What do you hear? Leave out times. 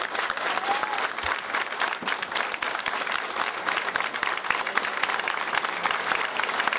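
A large audience applauding, dense sustained clapping at a steady level.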